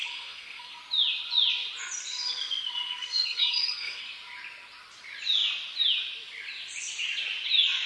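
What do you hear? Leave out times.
Birds singing: a long run of quick, repeated chirping notes that sweep downward in pitch, over a faint steady tone.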